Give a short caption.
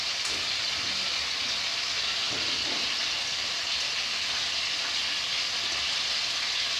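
Chicken thighs and drumsticks sizzling as they fry in a pot, a steady hiss.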